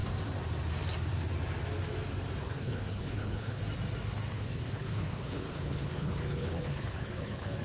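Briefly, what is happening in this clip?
Steady low background rumble.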